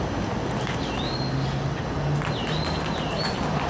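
A bird chirping a few short whistled notes that swoop down and back up in pitch, over a steady outdoor hum, with two sharp clicks about a second in and two and a half seconds in.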